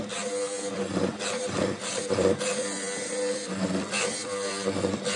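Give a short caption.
Benchtop hollow-chisel mortiser's electric motor running with a steady hum.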